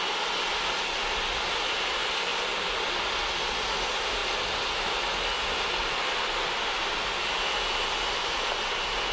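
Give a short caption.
Boeing 777-200ER's twin jet engines running steadily at idle: a constant loud rush with a thin, steady high whine through it.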